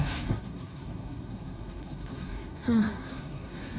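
A woman sneezing: a short rising 'ah' runs into a sharp sneeze at the start, and a second short 'ah' with a smaller burst comes about three seconds in.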